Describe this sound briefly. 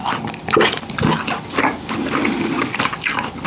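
Close-miked chewing of rasgulla, soft syrup-soaked cheese balls: wet bites and a steady run of sharp mouth clicks and smacks, with squeaky chewing as the springy cheese is bitten through.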